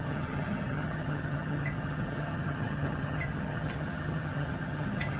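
Steady low hum of workbench equipment, with a few faint short ticks.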